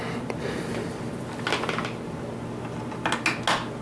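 Small clicks and taps of multimeter test probes and their leads being handled and set against a screw terminal block, a few faint ones early and three sharper clicks in quick succession near the end, over quiet room tone.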